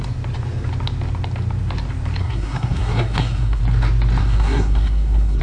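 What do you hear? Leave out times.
Wooden stir stick clicking and scraping against the sides of a plastic mixing cup as epoxy resin is stirred with tint, many small irregular ticks, over a steady low hum.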